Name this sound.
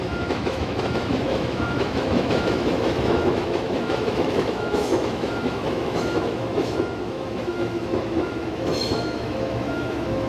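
train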